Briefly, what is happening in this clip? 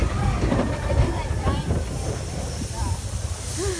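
Roller coaster train running at speed in the dark: a steady rush of wind and the low rumble of the cars on the track, with short bursts of riders' voices breaking through.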